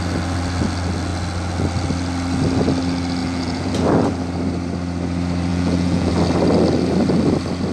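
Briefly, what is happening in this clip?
Tata Hitachi EX-110 long-reach excavator's diesel engine running steadily.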